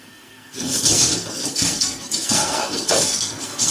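A large neodymium magnet released on a steel guide rod, sliding down and rattling against the rod in an irregular run of metallic clinks starting about three-quarters of a second in, as it bounces on the repelling field of the magnet below.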